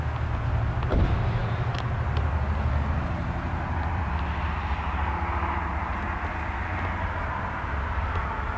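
Pontiac GTO's 400 V8 with Tri-Power carburettors idling, a steady low rumble. A single sharp knock about a second in.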